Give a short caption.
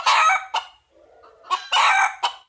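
Red junglefowl rooster calling to hens: rapid runs of clucks broken by short pauses.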